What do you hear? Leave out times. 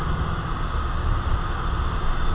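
Honda Navi's small single-cylinder engine running at road speed, under a steady rush of wind and road noise on an action-camera microphone.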